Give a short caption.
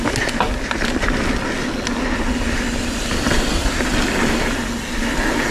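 Mountain bike riding fast down a dirt trail: steady wind rush on the microphone with tyres rolling and rattling over the ground, broken by a few brief drop-outs.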